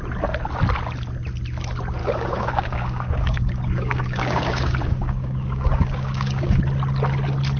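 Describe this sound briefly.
A plastic fishing kayak being paddled.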